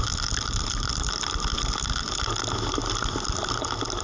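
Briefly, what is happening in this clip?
Heavy rain pelting a camera on the outside of a moving car, mixed with wind rush and tyre noise on the wet road: a dense, steady hiss full of drop hits over a low rumble.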